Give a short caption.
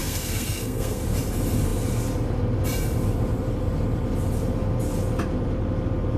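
Cab of a Siemens EuroSprinter class 120 electric locomotive hauling a freight train.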